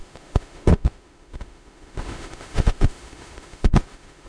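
Four sharp thumps at uneven spacing, the first at the very start, then about a second in, near three seconds and near four seconds, with a low background between them.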